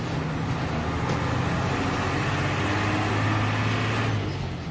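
Old bus's engine running under load, heard from inside the cab, with road noise. It pulls harder for a couple of seconds and then eases off about four seconds in.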